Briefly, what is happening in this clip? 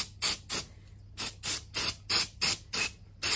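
Aerosol can of Akfix 705 cyanoacrylate glue activator sprayed in runs of short quick squirts.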